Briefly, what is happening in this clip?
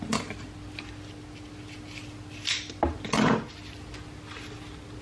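Hands setting flowers onto the pages of a large hardback book for pressing.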